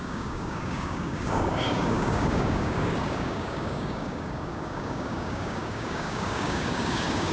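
Ocean surf breaking and washing up a steep beach, with wind noise on the microphone. The wash swells about one and a half seconds in and again near the end.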